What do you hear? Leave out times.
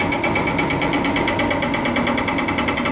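Hydraulic breaker on a Cat 330DL excavator pounding rock with rapid, even blows in bursts.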